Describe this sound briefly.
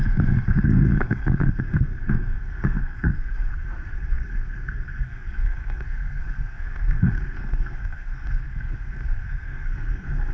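Action-camera sound underwater: a muffled low rumble with scattered clicks and knocks over a faint steady whine.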